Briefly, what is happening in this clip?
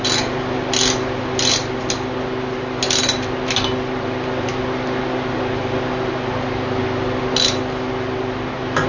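Hand ratchet clicking in short bursts as the camshaft timing sprocket bolts on a Chevy small-block 350 V8 are run down snug before torquing.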